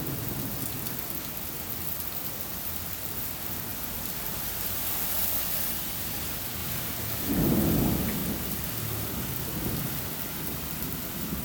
Soundscapes > Nature
Rain and Thunder Loop
2025/5/22 Taipei,Taiwan Rain, thunder and traffic